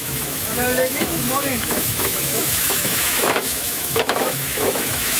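Stir-fry sizzling in a wok, with the spatula scraping and knocking against the pan every second or so as the food is stirred and tossed.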